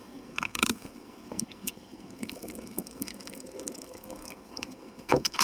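A spoon scooping sodium metabisulfite powder and tipping it into a glass beaker of gold chloride solution to precipitate the gold. Faint crunchy scrapes and a few clicks, a light crackle in the middle, and a quick run of sharper clicks near the end.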